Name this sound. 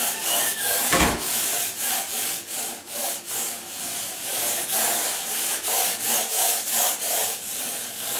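sanding block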